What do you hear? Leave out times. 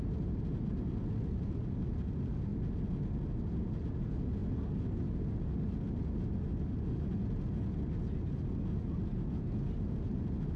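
Cabin noise of an Airbus A330-300 on its takeoff run, heard from a window seat aft of the wing: the jet engines at takeoff thrust and the wheels rolling on the runway make a steady, loud, deep rumble.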